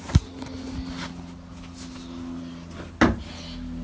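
Steady low electrical hum from a coin-operated kiddie ride just switched on and booting up, with two sharp knocks about three seconds apart.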